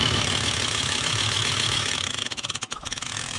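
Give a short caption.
Hand-cranked trailer winch ratcheting as its handle is wound to reel in the rope, the pawl clicking rapidly.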